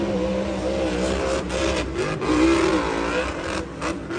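Monster truck's supercharged V8 engine revving up and down again and again as the truck climbs and jumps a dirt mound.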